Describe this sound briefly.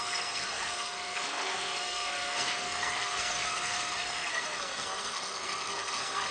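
Bandsaw running and cutting a curve through a pine tabletop panel: a steady whir of the machine and blade in the wood.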